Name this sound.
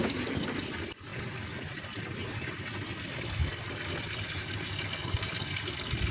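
hiss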